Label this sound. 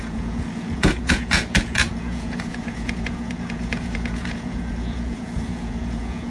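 glass jar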